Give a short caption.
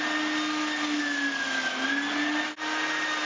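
Floor sanding machines running on a hardwood floor.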